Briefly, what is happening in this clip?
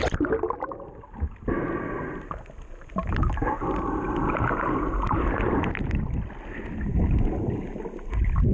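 Water splashing at the surface.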